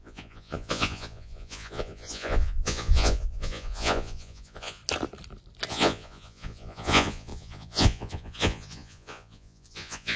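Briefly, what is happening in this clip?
Homemade slime being pressed out of plastic molds and squeezed and kneaded by hand: irregular sticky crackles and pops in quick bursts.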